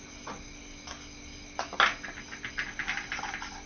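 A metal spoon and a steel mixer jar knock and scrape as ground masala paste is emptied into a bowl of ground dal. There is a loud clack about two seconds in, then a quick run of small taps and scrapes, over a faint steady high-pitched background hum.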